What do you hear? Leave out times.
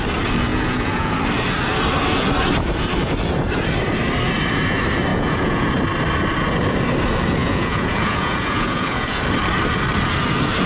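Sur-Ron Ultra Bee electric dirt bike ridden at race pace on hard dirt: a steady, loud rush of wind over the bike-mounted camera's microphone with knobby-tyre and drivetrain noise underneath, and no combustion engine note.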